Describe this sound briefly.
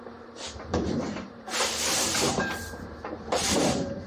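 Thin aluminum sheet being lifted and shifted on a sheet metal brake: several scraping, rattling swishes of the sheet.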